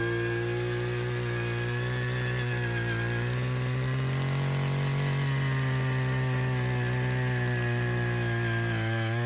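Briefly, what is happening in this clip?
Engine-driven saw running hard.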